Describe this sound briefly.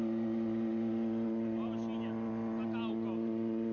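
Tractor engine running at a steady speed, a constant even drone throughout.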